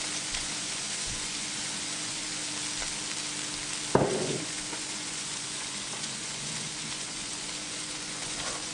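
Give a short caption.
Peas, tomato and mushroom sizzling in olive oil in a frying pan.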